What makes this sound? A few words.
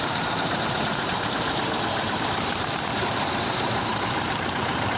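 tractor engine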